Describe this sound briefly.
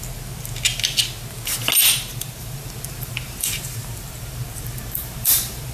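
Utility-knife blade cutting and scraping at the plastic casing of a laptop CMOS coin-cell battery pack: a few short, sharp clicks and scrapes.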